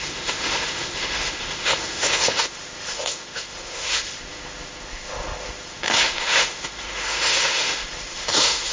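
Sharp cracks or knocks, a few faint ones and then two loud ones about six and eight and a half seconds in.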